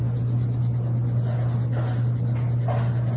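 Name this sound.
marker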